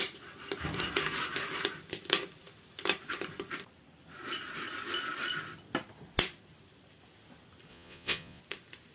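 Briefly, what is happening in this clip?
Popcorn kernels rattling and sliding in a metal pot as it is shaken, in about six short bursts, between scattered sharp clinks and ticks.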